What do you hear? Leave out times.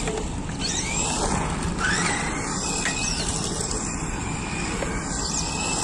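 Electric RC rally car (Celica GT-Four, 1997 Monte Carlo livery) on its stock motor.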